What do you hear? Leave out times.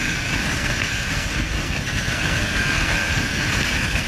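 Riding sound from a Suzuki V-Strom 650 on a wet road: wind buffeting the microphone.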